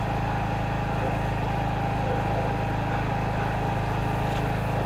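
Steady low mechanical hum that does not change in level or pitch.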